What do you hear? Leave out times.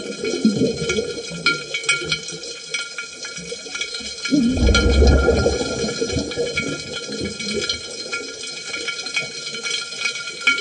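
Scuba diver exhaling through a regulator, heard underwater: bursts of rising bubbles that gurgle and rush.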